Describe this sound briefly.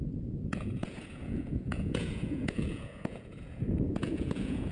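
Several shotguns along a line of guns firing at driven pheasants.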